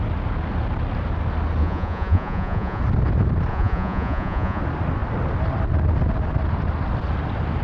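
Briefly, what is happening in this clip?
Steady wind rumbling and buffeting on the microphone, rising a little in strength now and then.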